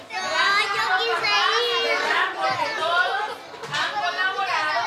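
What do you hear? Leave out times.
Chatter of a group of young children talking and calling out over one another.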